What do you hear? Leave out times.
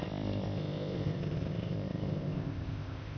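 Road traffic: a steady motor-vehicle engine hum.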